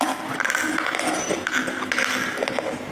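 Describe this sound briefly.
Close-miked crunching of a dry clay roll being bitten and chewed.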